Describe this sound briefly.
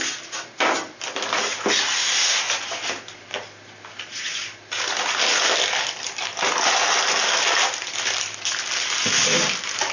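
Packaging being handled during an unboxing: a cardboard box being tipped and opened, a styrofoam insert rubbing and being pulled apart, and plastic-bagged parts being set down, in an irregular run of rustles, scrapes and small knocks.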